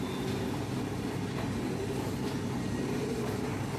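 Steady low background hum in a room, with faint squeaks and strokes of a marker writing on a whiteboard.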